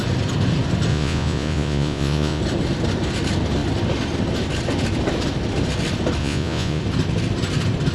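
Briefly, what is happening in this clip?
A passenger express train running on its track, heard from aboard a moving coach: a steady, loud rumble of wheels on rails with the clickety-clack of rail joints.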